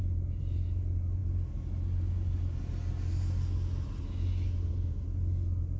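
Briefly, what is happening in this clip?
Car cabin drone while driving: a steady low engine and road rumble heard from inside the car.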